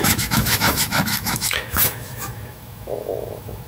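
A coin scratching the coating off a scratch-off lottery ticket: a quick run of short, faint scrapes for about two seconds, then a single sharp tap.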